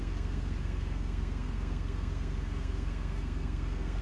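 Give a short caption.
Steady low mechanical rumble and hum, unchanging throughout.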